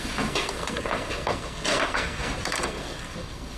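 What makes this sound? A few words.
pot tongs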